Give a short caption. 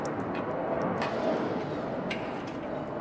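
Steady, loud roar of running flightline machinery, with a few faint sharp clicks over it.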